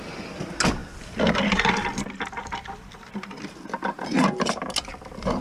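Knocks and scraping of scrap metal being handled and picked up by a gloved hand, a sharp knock about a second in and several more near the end.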